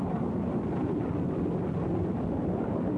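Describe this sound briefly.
Jet aircraft engine noise: a steady low rumble with a faint drone underneath.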